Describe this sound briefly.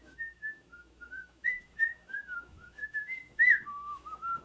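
A man whistling a tune: a string of short, clear notes stepping up and down, with a few faint knocks as he moves about.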